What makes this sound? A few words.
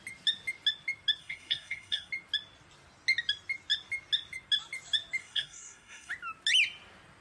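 cockatiel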